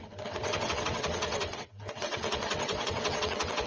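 A Janome household sewing machine runs with its front cover off, its needle-bar mechanism clattering in a fast, even rhythm. It stops briefly about halfway through, then starts again. The mechanism has just been oiled after seizing up from neglect, and it is being run to work the oil in.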